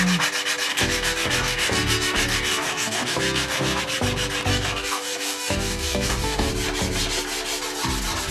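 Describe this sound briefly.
A sanding sponge is rubbed quickly back and forth by hand along the edge of a plywood shelf, sanding iron-on edge banding flush with the plywood.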